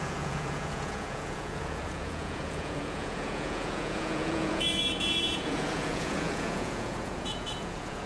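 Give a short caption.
Farm tractors' diesel engines idling steadily, a low drone.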